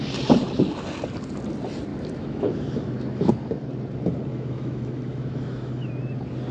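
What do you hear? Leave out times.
Magnet-fishing rope being hauled in by hand over the side of a small boat, with a few sharp knocks and light water sounds over a steady low hum.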